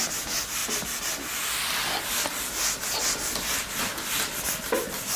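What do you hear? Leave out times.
Handheld whiteboard eraser rubbing across a whiteboard in quick back-and-forth strokes, wiping off marker writing.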